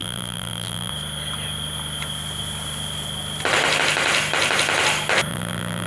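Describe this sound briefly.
A burst of automatic gunfire.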